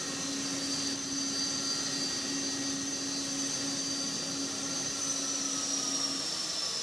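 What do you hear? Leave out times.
Airbus A300-600 freighter's Pratt & Whitney PW4158 turbofans running at idle: a loud, steady roar with a high whine and a low hum.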